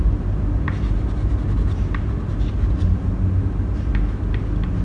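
Soft pastel stick scratching in short strokes on black pastel paper, with a few light ticks as it catches the paper, more often near the end, over a low steady hum.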